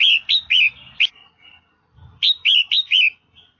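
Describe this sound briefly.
Red-whiskered bulbul calls: loud, sharp notes that drop steeply in pitch, given in quick runs of two to four, with softer chattering between the runs.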